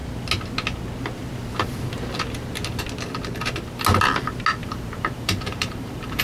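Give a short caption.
Irregular light clicks and taps of metal and plastic parts and a tool being handled while the pistol grip's screw and nut are started on an AK-47 receiver.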